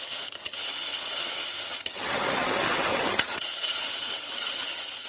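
Wire-feed welder arc crackling steadily as a hanger is welded onto a stainless exhaust muffler. The crackle breaks off a little past one and a half seconds in and starts again about a second later.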